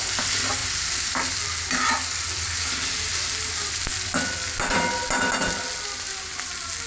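Egg curry masala with boiled eggs sizzling steadily in a non-stick pan as a spatula stirs and scrapes through it. Scattered clicks of the spatula on the pan, with a cluster of louder knocks, some ringing briefly, about four to five seconds in.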